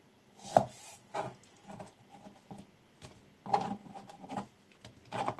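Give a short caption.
Chef knife slicing lemons in half on a plastic cutting board.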